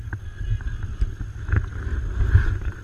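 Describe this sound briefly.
Wind buffeting the action camera's microphone in gusts, with water lapping against the inflatable paddle board.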